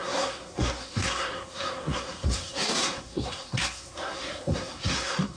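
Soft thuds of sock feet landing on a rug-covered floor during repeated in-and-out jumps, about two a second, with a sharp breath out about two and a half seconds in.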